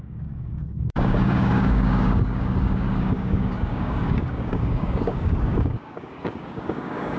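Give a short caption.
Steady low engine and road rumble of a car driving on a freeway, heard from inside the cabin through an open side window.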